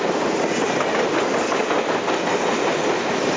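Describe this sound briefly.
A long freight train of open-top hopper cars rolling past close by: a steady rumble of steel wheels on the rails with the clickety-clack of wheels passing over rail joints.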